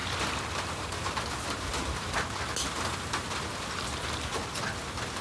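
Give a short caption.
Chicken gizzard skewers sizzling over charcoal on a shichirin grill: a steady hiss broken by scattered sharp crackles and pops.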